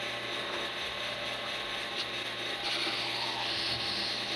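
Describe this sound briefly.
Wood lathe running with a hand tool rubbing against the spinning wooden handle.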